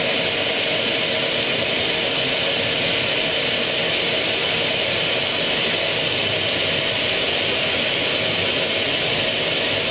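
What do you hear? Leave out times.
Aero L-39 Albatros jet trainer heard from inside the cockpit in flight: the steady drone of its turbofan engine, with a constant whine under the rush of air past the canopy.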